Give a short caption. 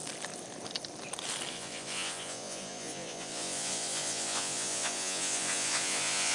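Grayling frying in a pan on a camp stove.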